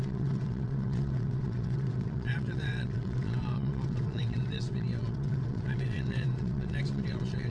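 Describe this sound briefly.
Steady low drone of engine and road noise inside the cabin of a 2017 Honda Civic EX-T with the 1.5T engine, driving at steady speed, with a man talking over it.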